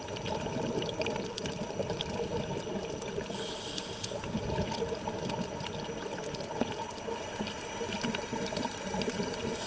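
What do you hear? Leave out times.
Scuba diver breathing through a regulator underwater.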